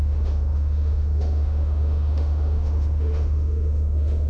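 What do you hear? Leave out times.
1951 GMC 100 pickup's engine running, a steady low rumble.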